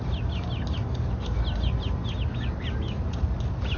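Young chickens peeping: a dense, continuous run of short, high, falling chirps, several a second, as the flock pecks at food. Scattered sharp clicks sound through the peeping.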